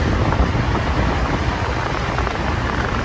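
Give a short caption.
Vehicle driving along a road: a steady low rumble under wind rushing across the microphone.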